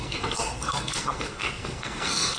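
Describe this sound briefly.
Close-miked biting and chewing of crisp biscuit sandwiches with a dark rice filling: a dense, irregular run of crunches and clicks.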